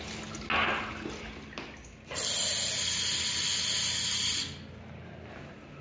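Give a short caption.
Commercial toilets with exposed flush valves flushing.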